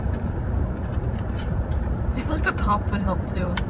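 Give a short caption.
Steady low rumble of a car's interior, with clicks and scraping from plastic earphone packaging being handled.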